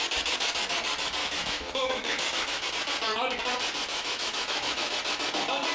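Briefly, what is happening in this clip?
Spirit box scanning through radio stations.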